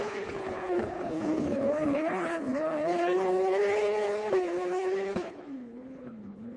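Fiat 500 race car's BMW S1000RR superbike inline-four engine revving hard through a slalom, its pitch swooping up and down as the throttle opens and closes, with a few sharp cracks. It drops in loudness near the end as the car pulls away.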